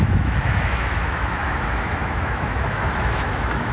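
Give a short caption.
Steady city traffic noise: a constant wash of road noise with a low rumble, and a few faint clicks.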